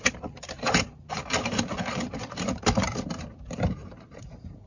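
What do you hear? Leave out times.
Small clicks, light rattles and scraping of hands working on a plastic electrical box and its cable against an attic rafter.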